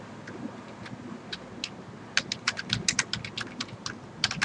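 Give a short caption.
Computer keyboard typing: a few single keystrokes.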